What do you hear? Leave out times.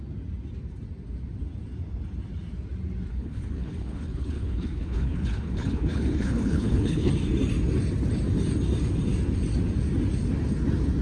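A diesel locomotive's multi-tone horn blowing for the grade crossing.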